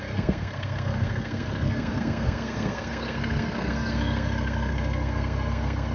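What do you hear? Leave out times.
VW Transporter T4's 2.5-litre five-cylinder diesel engine idling steadily while still cold, its temperature gauge barely rising.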